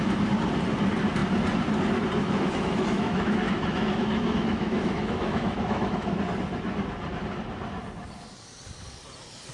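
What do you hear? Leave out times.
Steam-hauled passenger train of BR coaches passing close by.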